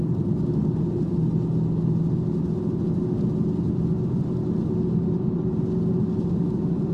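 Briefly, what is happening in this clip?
Heavy truck's diesel engine droning steadily, heard from inside the cab while driving.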